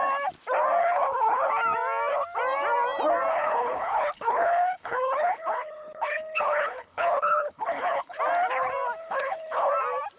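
A pack of rabbit hounds baying together while running a rabbit on its track: several dogs' voices overlap, with long drawn-out howls among shorter barks, nearly without pause.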